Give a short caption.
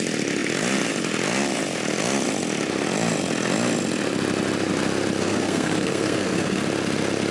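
RCGF 55 two-stroke gasoline engine of a giant-scale RC aerobatic plane, revving up and down over and over as the throttle is worked while the plane taxis on grass.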